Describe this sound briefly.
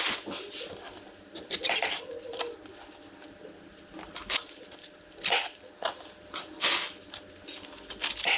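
Kitchen knife cutting through fresh false morel mushrooms on a cutting board: irregular sharp crunching cuts and taps of the blade on the board.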